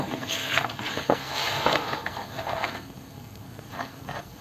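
A sheet of paper rustling as a page is turned over and laid flat, with a couple of light knocks in the rustle; it quietens about three seconds in.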